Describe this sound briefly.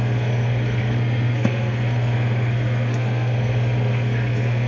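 Steady low fan hum in a kitchen.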